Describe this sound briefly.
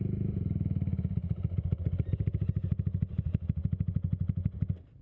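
Dirt bike engine idling close by.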